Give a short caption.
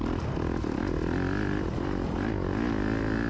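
Dirt bike engine being ridden hard along a trail.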